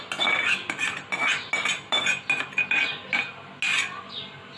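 A metal spoon and ladle tapping and scraping against a steel cooking pot of rice: a quick, irregular run of ringing metallic clinks, about two or three a second, thinning out near the end.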